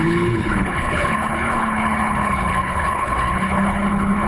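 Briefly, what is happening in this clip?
Drift car's engine revving hard, rising and falling in pitch, with the tyres squealing as it slides in tandem.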